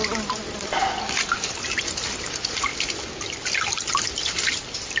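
Water dripping and trickling off a collapsible net fish trap lifted out of a stream, in faint scattered drips.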